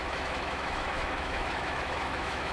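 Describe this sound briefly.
Farm tractor engine running steadily under load while pulling a field implement, a low, even drone.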